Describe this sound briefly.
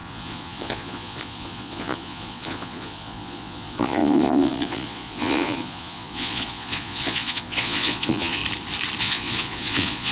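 Hands unpacking a boxed wristwatch.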